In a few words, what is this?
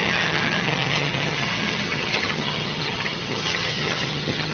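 outdoor ambience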